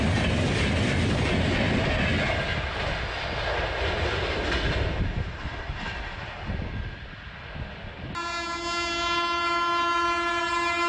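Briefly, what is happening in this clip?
Indian Railways LHB passenger coaches running fast and close past the track, a loud rumble with wheel and rail clatter.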